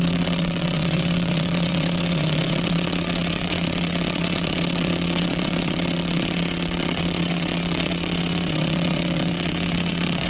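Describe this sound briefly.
Half-inch impact gun hammering steadily on a T50 Torx bit, on a steering-wheel bolt that barely turns because it is seized with too much Loctite thread locker.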